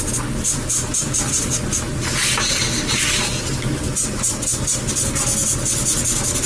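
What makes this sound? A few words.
marker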